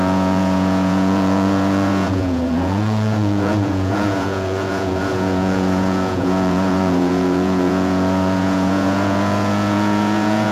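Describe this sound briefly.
Fiat 126p hillclimb race car's engine running hard at high revs, heard inside the cabin. The note holds high and climbs slowly.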